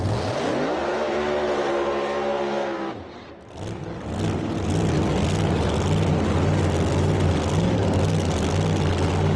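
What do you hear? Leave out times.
Drag race car engines.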